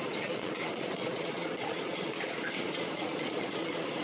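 Wire hand whisk beating eggs and sugar in a glass bowl, the wires clicking rapidly and irregularly against the sides of the bowl as the mixture is whipped until pale and foamy.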